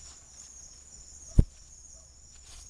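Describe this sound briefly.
Steady high-pitched insect chorus at night.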